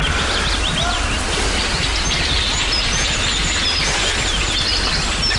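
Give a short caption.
Small birds chirping with many short, high calls scattered throughout, over a steady low background hum.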